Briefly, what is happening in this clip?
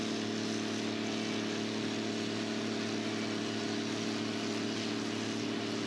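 Gleaner R72 combine running close by as it unloads wheat into a grain trailer through its unloading auger.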